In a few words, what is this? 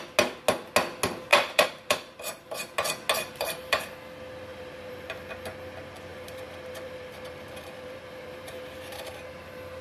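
hammer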